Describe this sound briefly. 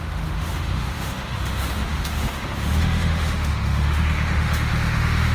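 Compact tractor with a front-end loader running as it works, its engine hum swelling and easing in level.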